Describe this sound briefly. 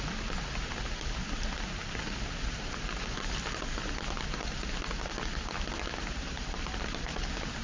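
Rain falling steadily on an umbrella, with many separate drops ticking sharply on the canopy.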